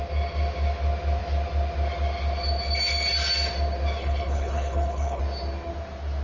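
Passenger coaches creeping during shunting, their wheels squealing on the rails: a steady squeal that sags in pitch as they slow, with a sharper high squeal about three seconds in. Underneath runs a low rhythmic throb, about four or five beats a second.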